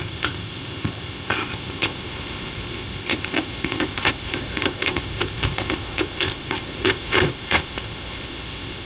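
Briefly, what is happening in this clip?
Hand screwdriver turning small screws into the plastic end cap of a Fluke 435 power quality analyzer: a run of sharp, irregular light clicks in clusters with short pauses between them.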